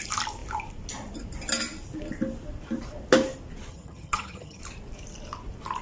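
Hot milk poured from a stainless-steel kettle into glasses: faint dripping and splashing, with scattered short sharp ticks.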